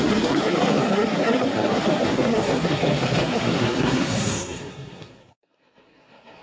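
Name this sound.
steam train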